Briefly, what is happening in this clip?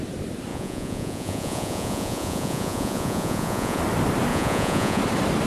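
Ocean surf breaking and washing up a sandy beach, a steady rushing that swells and ebbs in slow surges, with some wind.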